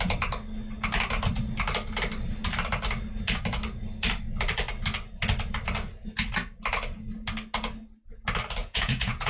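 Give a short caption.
Fast, continuous typing on a custom hot-swap mechanical keyboard, a YMDK Wings Arisu-layout board with Akko Jelly Black linear switches and Akko Neon keycaps.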